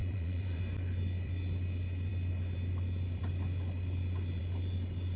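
Power Macintosh G4 running with a steady low fan drone and a faint high whine, with a few faint ticks about three seconds in, while it sits at the flashing question-mark folder, not finding a boot drive.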